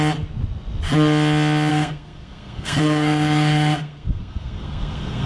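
Three long blasts of a deep warning horn, each about a second long at one steady pitch, evenly spaced: the signal sounded before the demolition charge is set off.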